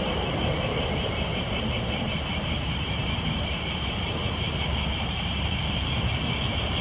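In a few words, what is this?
insects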